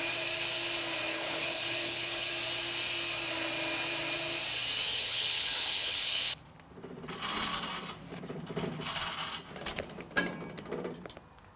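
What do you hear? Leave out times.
Portable bandsaw mill running, its blade sawing through a large log with a steady machine noise.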